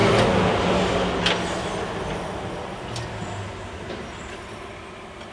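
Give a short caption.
Several single clicks.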